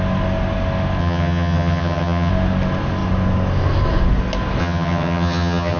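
Steady low hum of a running engine, with a couple of faint clicks near the end.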